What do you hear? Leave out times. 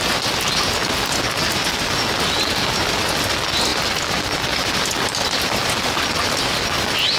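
Light, steady rain pattering on a stone wall and the leaves around it.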